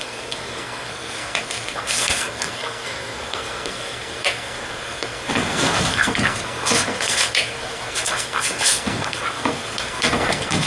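Pet duck's webbed feet slapping and tapping on a hard floor as it runs in circles: a scattered run of sharp taps and short scuffs, starting about one and a half seconds in and busiest in the second half.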